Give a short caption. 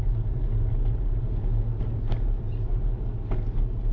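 Steady low rumble of wind buffeting a bicycle-mounted GoPro's microphone while riding, with a few faint clicks.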